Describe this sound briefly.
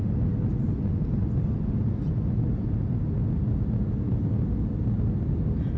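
Steady, loud cabin noise of a Boeing 737-500 on approach to landing: a low rumble of engines and airflow heard from inside the cabin over the wing, with a faint steady hum on top.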